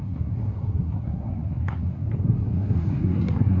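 Steady low background rumble with a few faint clicks as the oil filter cover is handled and pressed into place on the motorcycle engine case.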